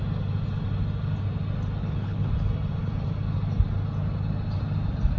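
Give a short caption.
A steady low background hum.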